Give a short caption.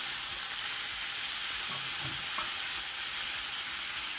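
Beef pieces and onion masala frying in oil in a stainless steel pan, sizzling steadily and loudly.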